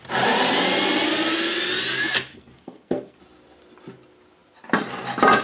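Cordless drill boring a hole through a pine board for about two seconds, its whine rising slightly as it runs. A few knocks and clatter follow as the wood is handled.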